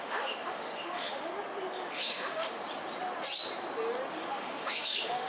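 Animal calls: a series of short, sharp high-pitched chirps, the loudest about two-thirds of the way through, over faint wavering lower whistles.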